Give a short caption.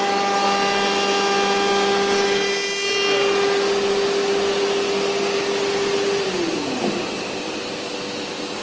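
CNC wood router machining a panel.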